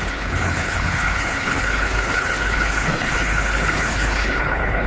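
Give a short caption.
Fire truck engines idling steadily, a low hum with a steady high whine running over it.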